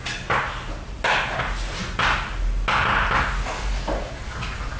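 Chalk writing on a blackboard: an irregular run of short taps and scratchy strokes, a few to the second.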